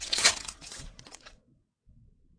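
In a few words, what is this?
pack wrapper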